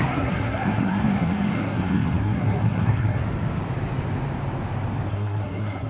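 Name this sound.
bus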